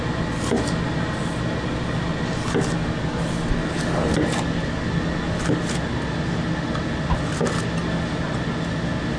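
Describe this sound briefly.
Kitchen work sounds: sharp knocks and clinks of utensils on wood and crockery, about seven scattered strokes, over a steady background hum.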